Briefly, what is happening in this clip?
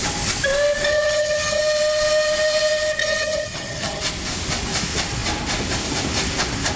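Bulleid Battle of Britain class 4-6-2 locomotive 34067 Tangmere getting under way, its exhaust beats coming over a steady hiss of steam from the open cylinder cocks.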